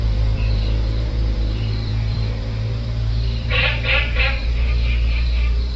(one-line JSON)
{"title": "綠屋民宿, 桃米生態村 - Frogs sound", "date": "2015-04-28 22:07:00", "description": "Frogs sound, at the Hostel", "latitude": "23.94", "longitude": "120.92", "altitude": "495", "timezone": "Asia/Taipei"}